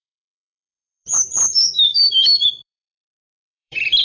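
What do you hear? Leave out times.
Male brown-chested jungle flycatcher singing.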